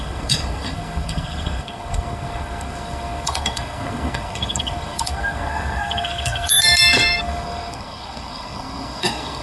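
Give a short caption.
Forks clinking against plates during a meal: a few sharp, separate clinks.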